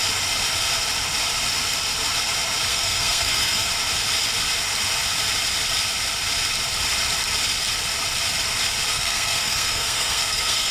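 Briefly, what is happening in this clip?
Inline-four sport motorcycle cruising at a steady speed, its engine drone under a loud, steady rush of wind and road noise, heard from on the moving bike.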